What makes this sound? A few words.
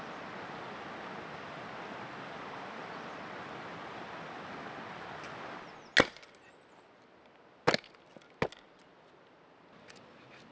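knife carving wood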